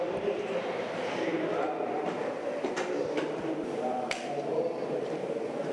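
Footsteps on a stairwell, with a few sharp heel clicks around the middle, over steady room noise and faint indistinct voices.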